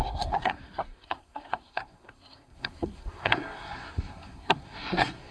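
Scattered light clicks and taps of hands handling a clear plastic motorcycle windscreen and pressing a small black mounting fitting into one of its holes.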